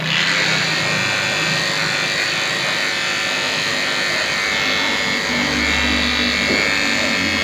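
Electric dog grooming clippers switched on at the start and running steadily with a buzzing whine. A lower hum joins in from about halfway through.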